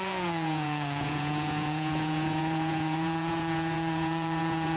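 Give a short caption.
Troy-Bilt TB4218 42cc two-stroke chainsaw running at high revs while cutting into an oak stump, its pitch dipping and recovering several times as the chain takes load.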